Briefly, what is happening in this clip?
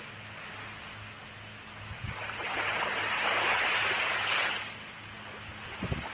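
Small waves washing onto a sandy shore.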